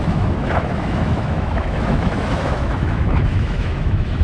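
Wind buffeting the microphone over a choppy sea, with waves sloshing and splashing against a small boat; a couple of short splashes stand out about half a second in and near the end.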